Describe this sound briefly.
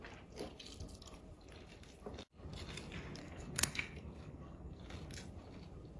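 Crisp deep-fried Vietnamese spring rolls (chả giò) with beer-dipped rice-paper wrappers being bitten and chewed, crunching in scattered bouts, with a few light clicks of chopsticks and a spoon against bowls.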